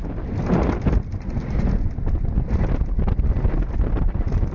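Roller coaster train running at speed on steel track: a loud rumble and clatter of its wheels, with wind buffeting the microphone.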